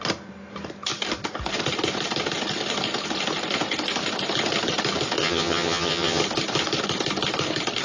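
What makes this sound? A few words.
salad spinner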